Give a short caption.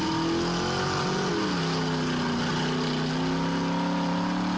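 Demolition derby car's engine, heard loud from inside the stripped cab, revving hard and easing off again and again, with a few brief drops where the throttle lifts.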